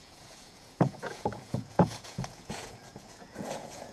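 A goat's hooves knocking on a hollow wooden deck as she walks up: a quick, uneven run of about ten sharp knocks over two seconds, the loudest about one and two seconds in.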